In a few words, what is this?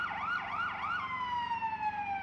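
siren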